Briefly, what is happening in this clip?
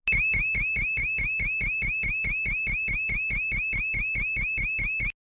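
DNI4310 12 V piezoelectric alarm siren sounding a high-pitched warble.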